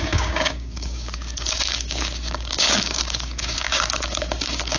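Wrapper of a 2019 Topps Heritage Minor League baseball card pack crinkling and tearing as it is pulled open: a run of sharp crackles, loudest about three seconds in.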